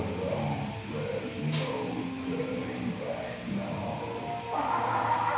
Temple of Doom, Berlin Alexanderplatz - Rollercoaster ride through the temple of doom at fun fair
A complete sound ride on a rollercoaster inside the temple of doom at the christmas market's fun fair. Creatures to scare visitors.
Recorded device: Sony PCM-D100, handheld, with windjammer. XY at 90°.
17 December 2015, 21:35